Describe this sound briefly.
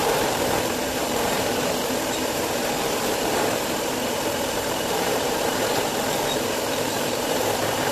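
Milling machine running.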